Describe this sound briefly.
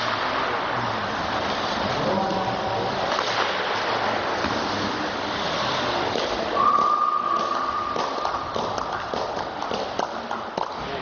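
Ice hockey game sound in a rink: skates scraping, sticks and puck clacking, and spectators' voices and shouts.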